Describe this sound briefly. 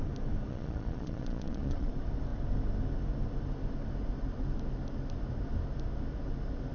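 Steady low rumble of a moving car's engine and road noise, at an even level throughout.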